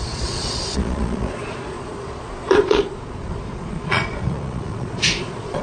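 Water poured from a bowl into a pressure cooker holding soaked rice and dal, cutting off about half a second in. A few sharp clinks of a bowl against metal follow, two of them close together in the middle.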